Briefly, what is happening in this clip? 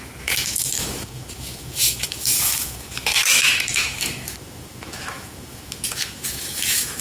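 Hands breaking up and working slime add-ins over a glass bowl: irregular crinkling, crackling and crunching in short bouts, with a few sharp clicks.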